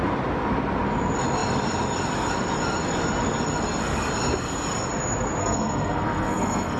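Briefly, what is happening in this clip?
Iyotetsu type 50 tram with nose-suspended traction motors running in on street track and pulling up, its motors and wheels rumbling louder as it nears.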